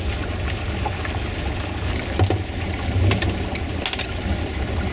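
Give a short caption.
A sailboat's engine running slowly, a steady low hum under wind and water noise.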